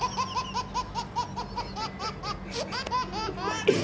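A person laughing in a quick run of short, high 'ha' pulses, about five a second, for a couple of seconds, with a few more laughs near the end.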